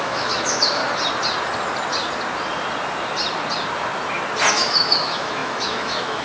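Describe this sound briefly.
Dawn chorus of birds: many short, high chirps and calls scattered throughout, over a steady background hiss.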